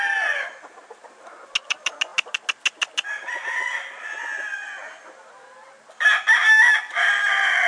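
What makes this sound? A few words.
chicken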